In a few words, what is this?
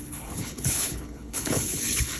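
paper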